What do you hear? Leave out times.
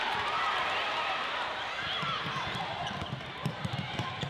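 A basketball being dribbled on a hardwood gym court under a continuous hum of many spectators' voices, echoing in a large hall.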